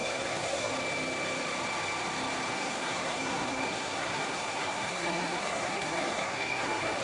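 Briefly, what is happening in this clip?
Turbine helicopter lifting off and hovering.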